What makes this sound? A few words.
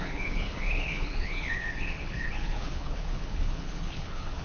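rain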